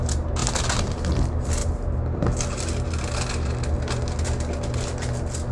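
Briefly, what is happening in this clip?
Sheet of aluminium foil crinkling faintly as it is folded and creased by hand, in irregular small rustles.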